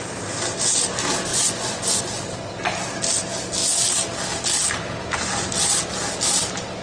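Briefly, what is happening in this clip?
Paint roller being rolled back and forth over a wooden bee box: a soft hiss with each pass, about ten short strokes.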